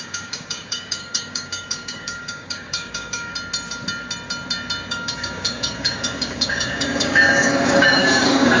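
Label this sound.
passenger train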